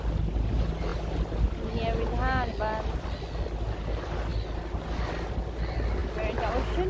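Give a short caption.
Honda outboard motor running steadily as the boat motors along, with wind buffeting the microphone and water rushing past.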